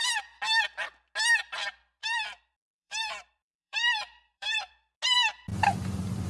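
Black swan giving short, high honking calls, about a dozen in quick succession with two brief pauses, each rising and falling in pitch. Near the end they give way to a steady low hum with hiss.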